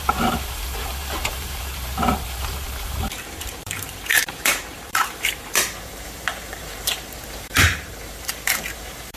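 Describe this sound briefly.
Sweet potato slices frying in a pan of oil.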